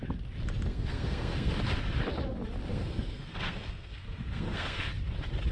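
Wind buffeting the camera microphone in a steady low rumble, with skis hissing through soft snow in three swooshes as they turn.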